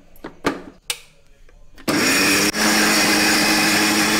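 Electric mixer grinder running for about two and a half seconds, grinding grated coconut with chili powder and turmeric into curry paste, with a brief stutter near the start of the run, then cutting off sharply. A few knocks of the jar and lid being handled come before it.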